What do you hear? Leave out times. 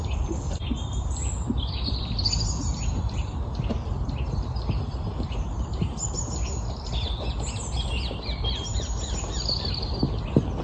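Hoofbeats of a ridden horse moving around a sand arena.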